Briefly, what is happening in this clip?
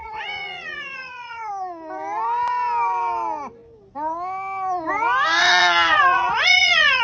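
Two domestic cats yowling at each other in a standoff.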